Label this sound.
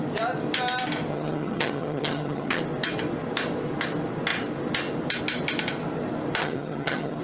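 hammer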